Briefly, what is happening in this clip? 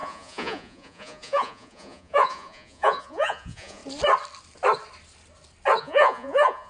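A litter of young puppies yipping and whining.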